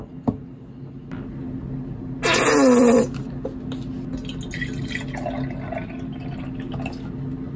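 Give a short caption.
Kitchen handling sounds: scattered clinks, taps and rustles of dishes and paper.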